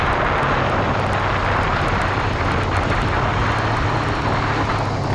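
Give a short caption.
Wind rushing over the microphone mixed with the steady running of a 2014 Honda CBR500R's 471 cc parallel-twin engine at road speed.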